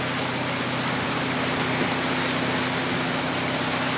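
Motorboat engine running steadily at towing speed, under a constant rush of churning wake water and wind on the microphone.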